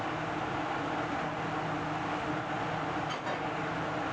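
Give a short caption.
Steady running noise of a commercial gas wok burner and a kitchen exhaust hood fan, with a constant hum of several steady tones under it.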